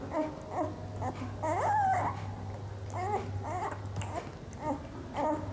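Very young Indian pariah puppies whimpering: a string of short, high, wavering squeaks and whines, with one longer whine about one and a half seconds in.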